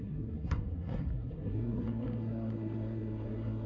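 Bass boat's outboard motor idling steadily, its pitch stepping up slightly about two seconds in, with a couple of light knocks in the first second.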